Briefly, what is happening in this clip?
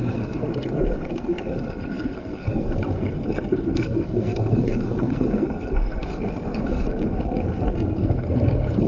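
Scuba diver breathing through a regulator underwater.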